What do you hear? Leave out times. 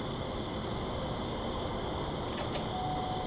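Night ambience lifted by a recorder's auto-level gain: the steady hum of an air-conditioning unit with insects buzzing.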